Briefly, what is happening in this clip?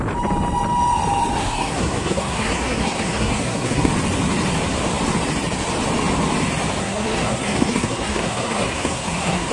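Indian Railways express train running through a station at speed.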